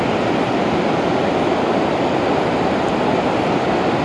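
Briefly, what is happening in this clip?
River current rushing steadily, a constant even wash of flowing water.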